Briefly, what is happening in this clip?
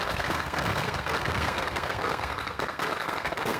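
Aerial fireworks display.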